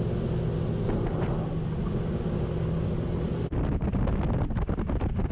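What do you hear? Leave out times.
A small fishing boat's outboard motor running steadily under way, a low even hum with wind rushing past.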